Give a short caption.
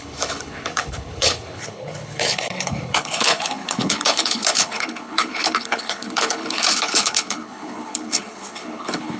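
Hands taking a Bluetooth neckband earphone out of its moulded packaging insert, with irregular clicks, taps and light rustles as the tray, cable and earbuds are handled.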